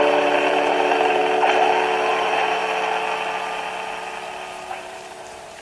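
A piano chord ringing on and slowly dying away to almost nothing, over a faint steady hiss.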